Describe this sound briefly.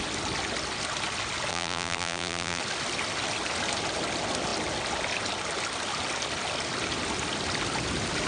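Lake water washing in over a cobble shore and running between the stones: a steady rush of water that swells a little now and then as small waves come in.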